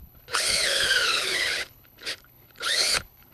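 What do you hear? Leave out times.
Cordless drill boring holes into a green hardwood log thought to be ironbark, its motor whine rising and falling in pitch as the bit loads up in the wood.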